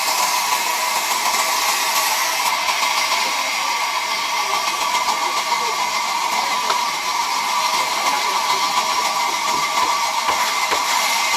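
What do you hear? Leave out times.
Large vertical band saw running steadily, its blade cutting through a wooden slab as it is fed across the table. Continuous machine noise with a constant high tone and no pauses.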